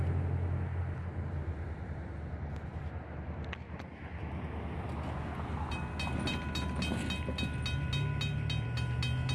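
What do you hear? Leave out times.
EMD GP40-3 diesel locomotive approaching, its engine running with a steady low rumble.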